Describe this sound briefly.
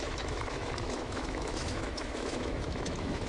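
Wind buffeting the microphone over a mountain bike's tyres rumbling down a rutted dirt-and-grass track.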